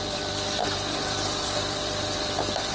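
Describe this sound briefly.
A steady hum made of several even tones over a hiss.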